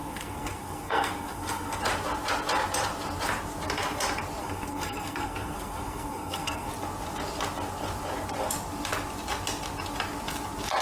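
Pizza wheel cutter rolling back and forth through a baked pizza's crisp crust on a wooden board, giving scattered crackling clicks. There is a sharper knock about half a second in and another near the end.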